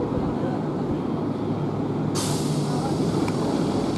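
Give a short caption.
Kintetsu electric commuter train standing at the platform with a steady low hum.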